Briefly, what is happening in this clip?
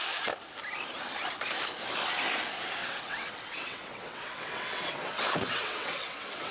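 Electric RC trucks driving on dirt: motor whine rising and falling with the throttle over tyre and dirt noise, with sharp knocks now and then.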